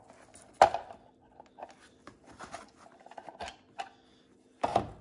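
Hard plastic clicks and knocks as an electric pencil sharpener's plastic housing is pulled up off its base and handled. The sharpest knock comes about a second in, and a few more come near the end.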